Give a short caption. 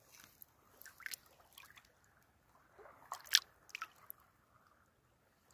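Water sloshing and dripping close to the microphone, with scattered small drips and splashes.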